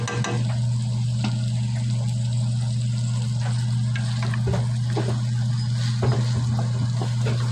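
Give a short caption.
A wooden spatula stirring and scraping bitter gourd, egg and vegetables in a wok, with sizzling and clicks against the pan over a steady low hum.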